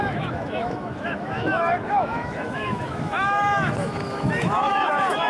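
Several voices shouting and yelling over one another, with one long, high-pitched yell about halfway through and a burst of overlapping shouts near the end.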